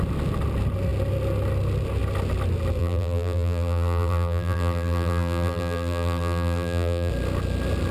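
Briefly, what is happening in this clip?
Can-Am ATV engine running steadily while riding over rough ground.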